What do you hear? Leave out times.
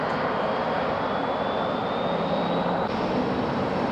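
Boeing 737 jet engines running while the airliner taxis.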